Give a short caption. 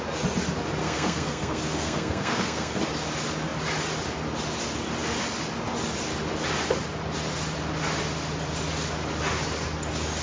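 Lemon bagging and case-packing line running: a steady low hum of conveyor motors under frequent short sharp hisses and clicks from the machinery.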